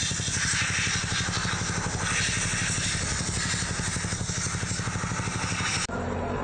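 A pressure spray gun hissing as it blasts the motorcycle's engine clean, over a steady, rapidly pulsing engine-like chug. The spray hiss cuts off suddenly about six seconds in, leaving the chugging.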